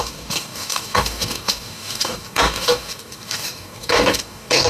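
Jigsaw puzzle pieces being lifted out of a round plastic tray and handled on a table: several sharp clicks and taps with quieter rustling between.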